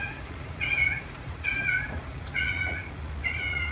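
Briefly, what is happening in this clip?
A cat meowing repeatedly.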